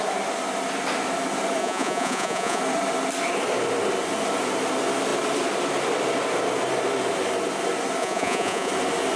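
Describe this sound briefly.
Vacuum cleaner running steadily: a loud, even rush of air and motor noise. Now and then a faint whine bends up in pitch and back down, a few times.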